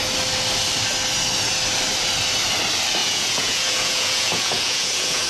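Durango & Silverton K-28 steam locomotive No. 480 rolling slowly past at close range with a steady hiss of steam. A few faint knocks sound near the middle.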